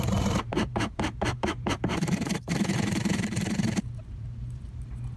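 Coping saw cutting through the end of a painted wooden croquet stake, with a run of quick back-and-forth strokes, then a file scraping across the cut end. A steady drilling sound starts near the end.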